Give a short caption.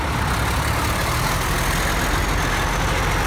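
Diesel engines of two tipper trucks running while their raised beds dump soil.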